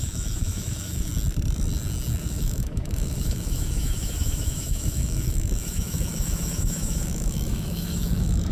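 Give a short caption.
Spinning reel's drag buzzing steadily as a hooked tuna pulls line off a nearly empty spool, under a steady low rumble.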